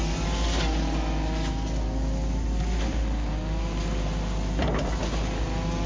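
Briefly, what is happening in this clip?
New Holland Kobelco E50.2 mini excavator working under load. Its diesel engine and hydraulics run steadily, their pitch wavering up and down as the boom and bucket move through the silt. Several sharp knocks come through.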